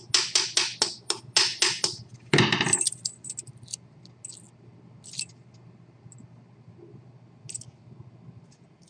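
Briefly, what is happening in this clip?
Small metal clicks and rattles from handling a brass padlock lock cylinder and small metal parts.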